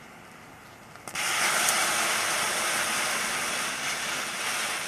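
Homemade thermite of iron oxide and aluminum powder igniting in a tin can: a sudden loud hiss starts about a second in and runs steadily for about four seconds, easing off near the end.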